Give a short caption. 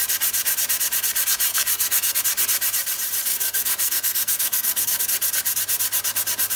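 Sandpaper rubbed by hand over the wooden rib of a cello in rapid, even back-and-forth strokes, sanding a glued-in wood patch flush with the surface.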